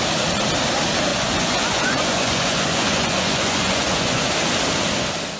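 Flash-flood torrent of muddy water rushing and splashing in a steady, loud rush that fades out near the end.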